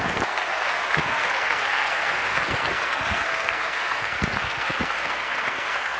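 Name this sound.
audience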